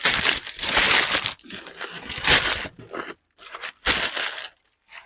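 Crumpled kraft packing paper rustling and crinkling as it is pulled out of a cardboard box, in dense bursts for about four seconds, then in shorter handfuls.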